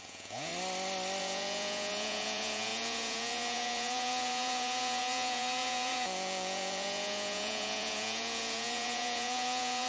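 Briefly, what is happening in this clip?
Chainsaw engine revved in short blips, each rising and falling in pitch, with stretches of steady idle between.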